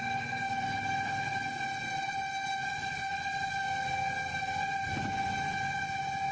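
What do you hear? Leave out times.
Fire engine's warning siren sounding one steady, unbroken tone, with the truck's engine running underneath.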